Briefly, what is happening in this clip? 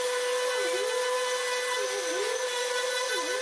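Electric random orbital sander with dust extraction sanding body filler on a car bumper: a steady motor whine over the hiss of abrasive rubbing the surface.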